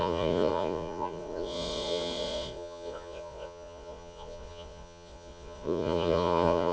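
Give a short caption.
Scuba diver breathing through a regulator underwater.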